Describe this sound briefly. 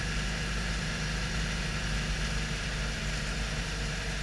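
Citroën Dyane 6's air-cooled 602 cc flat-twin engine running steadily as the car drives along, heard from inside the cabin.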